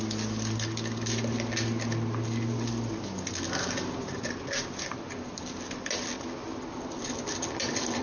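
Hyacinth macaw's beak crunching and nibbling a peanut butter cookie: irregular small cracks and clicks, with a few sharper snaps.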